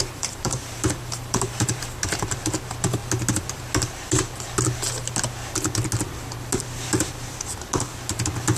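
Typing on a Mac laptop keyboard: irregular key clicks, several a second, with a few harder strokes, as a login name and password are typed in.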